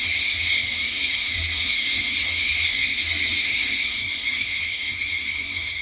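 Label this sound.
steam locomotive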